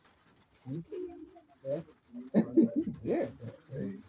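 Men's low voices murmuring and chuckling in short broken fragments, starting about a second in after a moment of quiet.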